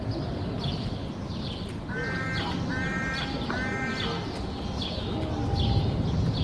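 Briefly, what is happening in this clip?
Birds calling.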